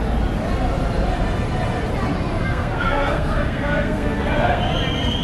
ISBT Bus Station, Delhi
Station before I took my bus to Mcleod Ganj. Insanity of crowds and confusion.
Delhi, India, 25 July 2011